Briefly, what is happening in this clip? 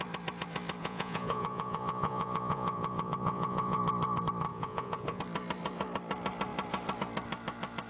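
A Yamaha YZ85's 85cc two-stroke single-cylinder engine running soon after a cold start, idling with a fast, even popping beat.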